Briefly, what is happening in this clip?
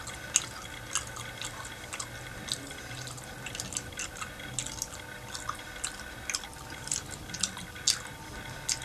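Close-miked eating sounds: wet chewing and lip-smacking, a dense irregular stream of small sharp mouth clicks, as a man eats chicken qorma, bread and lettuce salad with his fingers. A faint steady hum lies underneath.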